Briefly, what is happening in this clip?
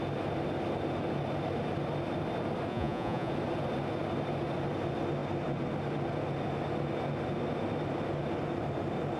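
KORAIL Class 8200 electric locomotive standing at the platform with its equipment running: a steady, even drone with a constant low hum and a faint high whine.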